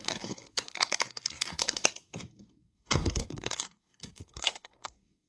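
Blind-box mystery-figure packaging being handled and opened: crisp crackling and clicking in dense bursts for about two and a half seconds, then two shorter bursts after a brief pause.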